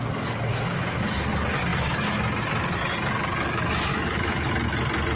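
Diesel engine of a Mercedes-Benz minibus, running steadily as the bus pulls up and stops close by.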